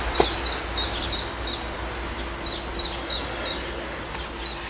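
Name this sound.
crossing bell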